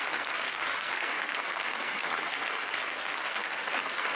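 Audience applauding steadily: the many hand claps of a large seated crowd in a hall.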